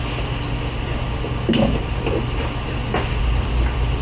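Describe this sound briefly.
Steady low hum of a large hall's ventilation, with scattered light knocks and clicks from handling and movement.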